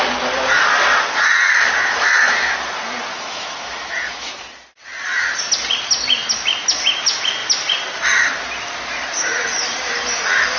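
Outdoor ambience with crows cawing, two loud caws about one and a half seconds in. Later a small bird gives a quick run of short, high chirps, over a steady high insect drone.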